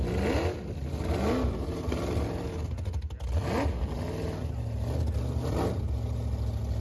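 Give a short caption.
Big-block V8 in a small jet boat running with open exhaust headers, a loud rumble that is revved up and down over and over.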